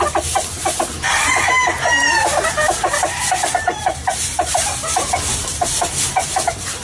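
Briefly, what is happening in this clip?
Gamefowl chickens clucking in quick, repeated notes.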